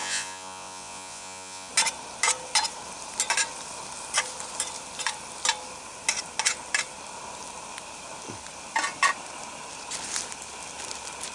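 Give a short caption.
Metal spatula scraping and tapping against a skillet, turning eggs frying over a small camp stove, over a steady sizzle.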